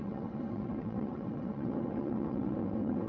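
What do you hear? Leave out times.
Steady rushing of wind over the microphone and road-bike tyres on asphalt while riding at speed in a group.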